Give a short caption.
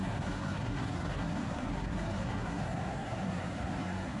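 Tractor's diesel engine running steadily under load as it pulls a rotary tiller through a flooded rice paddy, puddling the mud.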